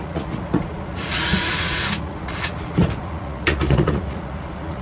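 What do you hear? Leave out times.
DeWalt cordless drill-driver running into plywood in short bursts.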